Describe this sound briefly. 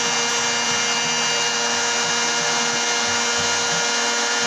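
Heat gun (hot-air gun) running.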